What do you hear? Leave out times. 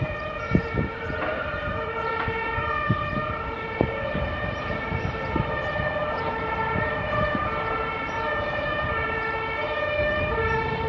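Two-tone emergency vehicle sirens.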